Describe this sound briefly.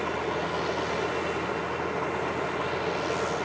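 Crawler tractor's engine running steadily as it works.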